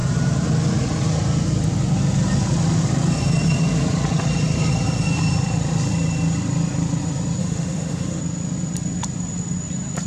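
Loud, steady low rumbling noise, with a faint high whistle in the middle and a couple of sharp clicks near the end.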